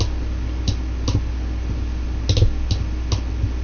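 Computer mouse clicking about seven times at an irregular pace, with a quick pair about halfway through, over a steady low electrical hum.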